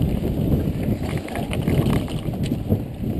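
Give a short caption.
Wind buffeting the microphone while a mountain bike is ridden along a dirt trail, with frequent clicks and knocks of the bike rattling over the ground.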